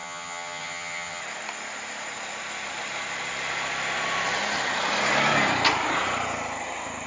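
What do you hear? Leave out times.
Stopped road vehicles idling, with a steady high-pitched drone over them.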